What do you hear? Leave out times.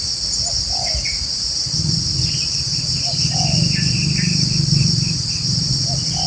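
Steady high-pitched trilling of insects, such as crickets.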